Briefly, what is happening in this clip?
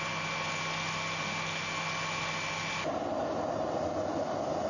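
Gold shaking table and the processing plant's machinery running steadily, a loud mechanical drone with water washing over the table deck.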